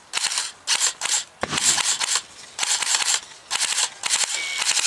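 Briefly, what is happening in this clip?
Airsoft electric rifles firing on full auto in a series of short, rapid bursts of clicking shots.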